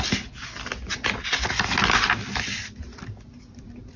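Paper rustling as the pages of a thin paperback picture book are turned and flattened by hand. It comes as a run of soft rustles and light taps, busiest about two seconds in, and dies away about three seconds in.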